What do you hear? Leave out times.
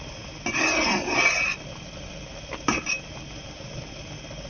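A spoon scraping around the bottom of a pot of boiling orange marmalade in three bursts of stirring.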